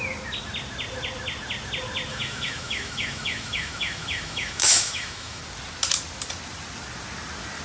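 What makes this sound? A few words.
air gun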